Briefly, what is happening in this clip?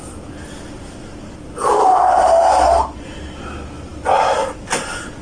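A man breathing hard with exertion: three loud, breathy exhalations.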